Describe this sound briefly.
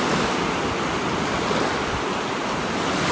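Surf washing onto the beach, with wind buffeting the microphone in several brief gusts.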